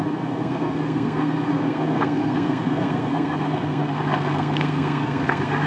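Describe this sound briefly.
Toyota Tacoma TRD Pro's 3.5-litre V6 engine running at a steady low drone as the truck crawls over a rocky dirt trail, with scattered faint clicks of tyres on stones.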